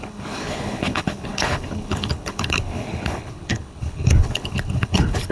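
Irregular sharp clicks and knocks of small plastic and metal parts being handled in a truck's plastic overhead dome-light housing as an LED board and its wired spring-contact adapter are fitted. The loudest knocks come a little after four seconds and again around five seconds.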